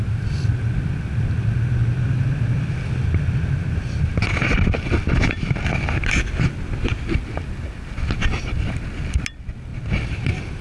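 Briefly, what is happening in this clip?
Wind rushing over the camera microphone in flight under a paraglider.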